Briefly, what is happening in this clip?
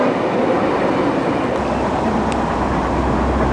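Steam train of vintage carriages passing close and running away down the line.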